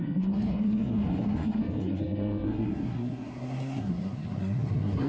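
Lamborghini supercar engine revving in slow traffic: its note climbs gradually for about three seconds, falls back and holds briefly, then is blipped up sharply in quick revs near the end.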